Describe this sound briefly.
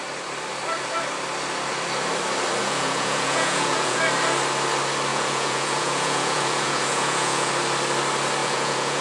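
A steady machine hum holding several unchanging tones.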